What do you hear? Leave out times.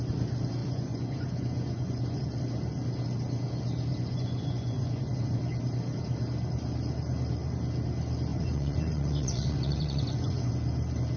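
Steady low drone of an engine-driven machine running, likely the compressor that is later said to frighten the geese off.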